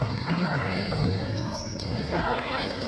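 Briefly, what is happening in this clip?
Voices of players, coaches and spectators calling out in a reverberant gymnasium, with a basketball bouncing on the hardwood floor.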